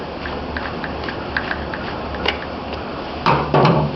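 Light clicks of a screwdriver turning the screws on the plastic top cover of an oil burner's flame control box. A cluster of louder plastic knocks and handling comes about three and a half seconds in as the cover is taken off.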